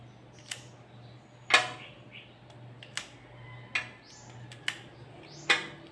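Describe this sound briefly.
Sharp clicks and clacks of an ASG Dan Wesson 715 airsoft revolver being handled as its shells are loaded into the cylinder.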